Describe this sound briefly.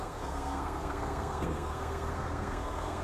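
Sport motorcycle engine running under way, its pitch rising with acceleration and dropping with gear changes and throttle-off, with wind rumble on the microphone.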